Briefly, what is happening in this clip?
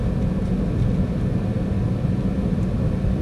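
Steady low rumble of a shop heater running, with a few faint light metallic clicks from hand tools working on the valve train.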